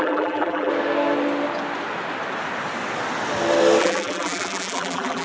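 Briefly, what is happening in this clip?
Nathan K5L five-chime air horn on a GE B32-8WH locomotive sounding one long blast.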